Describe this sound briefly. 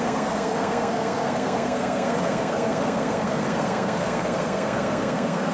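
Helicopter's steady engine and rotor drone, heard from inside the cabin.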